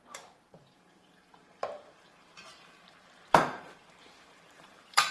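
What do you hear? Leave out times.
Kitchen work sounds: a few sharp knocks of a cleaver chopping spring onions on a cutting board.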